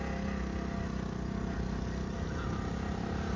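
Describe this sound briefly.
A motorcycle engine idling steadily.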